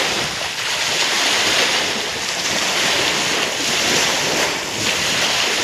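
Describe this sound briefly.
Small waves breaking and washing up on a sandy beach, a steady hiss of surf that swells and ebbs, with wind gusting on the microphone now and then.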